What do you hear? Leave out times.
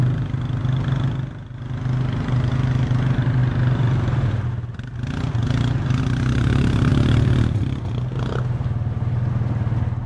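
ATV engine running steadily while wading through deep floodwater.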